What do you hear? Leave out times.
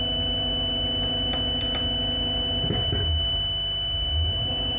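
Electric motor run from a ZW-CT1 VFD inverter through a push-button remote station, with a steady high-pitched whine.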